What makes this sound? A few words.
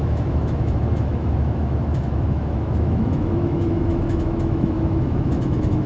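bus engine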